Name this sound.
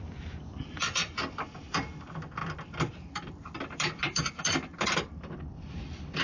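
ratchet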